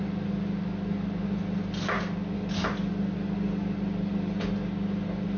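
A kitchen knife cutting through an onion held in the hand, giving three short crisp cuts, the loudest nearly two seconds in, over a steady low appliance hum.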